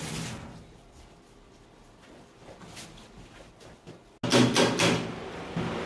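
A brief hiss as the pine workpiece spins on the wood lathe with a paper towel held to it. Then metal clanks and knocks as a drill chuck on a tapered arbor is handled and fitted into the lathe's tailstock, with one sharp knock near the end.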